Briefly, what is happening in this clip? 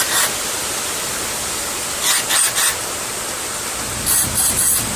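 Aerosol carburetor cleaner squirted through a red extension straw into the fuel passages of a Kohler Command V-twin carburetor.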